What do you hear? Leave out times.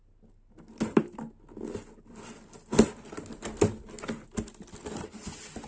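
Cardboard box being unpacked by hand: a small pocket knife slits the packing tape, and cardboard and packing are torn, scraped and crumpled in irregular bursts.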